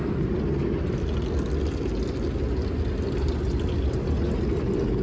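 Automatic car wash spraying water and foam onto a car, heard from inside the closed cabin: a steady, muffled rushing of water on the body and glass.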